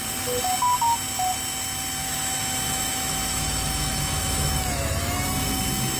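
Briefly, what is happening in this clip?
Electric drill running continuously, spinning a scooter clutch bell while a blade held in locking pliers scrapes a groove into its inner steel surface.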